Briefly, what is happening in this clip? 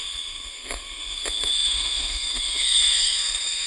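Conventional lever-drag fishing reel's drag screaming as a hooked fish pulls line off: a steady high-pitched buzz that swells and fades, with a few knocks.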